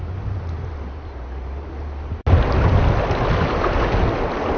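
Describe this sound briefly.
River water rushing steadily over the riverbed.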